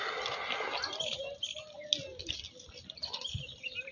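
Birds chirping faintly in short scattered calls, with a brief hissing rush of noise in the first second.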